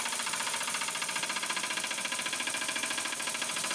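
Impact wrench hammering in one continuous burst of rapid, even blows. It is spinning a nut down an extended wheel stud against a socket spacer, pulling the stud into a Honda Civic Type R rear wheel hub.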